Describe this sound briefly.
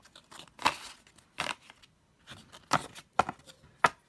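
Stiff postcards and a card booklet being handled over a cardboard box: a run of sharp paper-and-card snaps and taps, about seven of them.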